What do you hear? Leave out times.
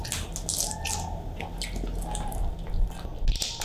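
Close-miked wet eating sounds: chewing and lip smacking, with a run of sharp clicks and crackles as a boiled shrimp's shell is peeled apart by hand.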